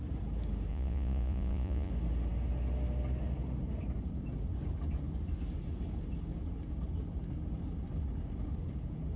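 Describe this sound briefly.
Steady low rumble of a vehicle driving slowly along a rough, wet road: engine, tyre and wind noise.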